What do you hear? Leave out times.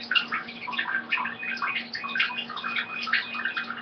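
A kitten peeing into the water of a toilet bowl: a continuous trickling splash that starts suddenly.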